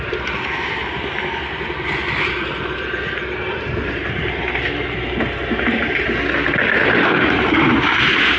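Tata Hitachi 210 excavator's diesel engine running steadily under load as its bucket pushes against a tree. From about two thirds of the way in, a loud crashing of snapping branches and rustling leaves lasts around two seconds as the tree is pushed over.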